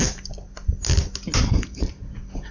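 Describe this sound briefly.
Plastic cable ties being pulled through their ratchet locks while a bicycle chain guide is fastened. There are a few short ratcheting pulls.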